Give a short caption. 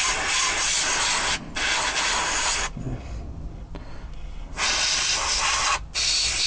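Gravity-feed airbrush spraying red paint in short bursts: a steady air hiss that breaks off briefly about a dozen times.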